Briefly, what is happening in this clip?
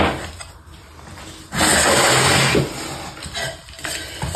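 Laminate floor boards being handled and positioned on foil-faced underlay.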